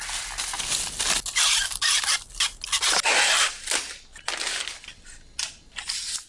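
Clear plastic bag packaging crinkling and rustling in irregular bursts as parts are pulled out and unwrapped, with one sharp click about four seconds in.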